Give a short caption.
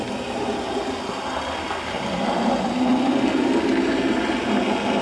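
On30 model locomotive and flat car running along the track, a steady mechanical running noise of the motor and wheels on the rails.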